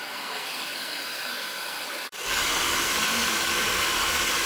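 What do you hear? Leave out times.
Hand-held hair dryer blowing steadily on wet hair.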